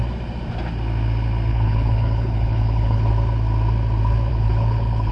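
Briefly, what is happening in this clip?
JCB backhoe loader's diesel engine running steadily as the machine digs and loads earth, with a few sharp knocks.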